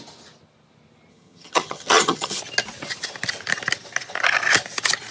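Cardboard gift-box packaging being handled and opened: a busy run of scrapes, taps and rustles starting about two seconds in, with a few sharper snaps.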